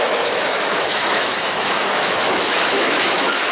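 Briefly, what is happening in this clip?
Freight cars, tank cars and boxcars, rolling past close by, their wheels clicking and rumbling over the rail joints in a steady clickety-clack.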